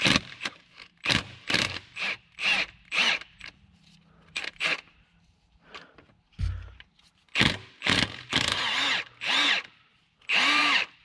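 Cordless Milwaukee Fuel tool run in repeated short bursts, spinning out fasteners on the powershift transmission. The runs are brief at first, and two longer runs of about a second come near the end.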